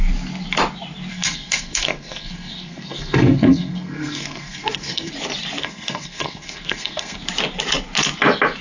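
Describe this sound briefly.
Irregular light metallic clicks and knocks, some in quick clusters, as a long spark plug socket wrench is handled and fitted on the spark plug of a Yamaha F6 four-stroke outboard.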